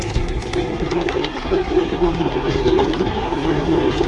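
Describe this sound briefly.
Mountain bike rolling fast down a dry dirt trail: a steady humming buzz from the spinning wheels that grows louder as the bike picks up speed, with scattered small clicks from the trail surface.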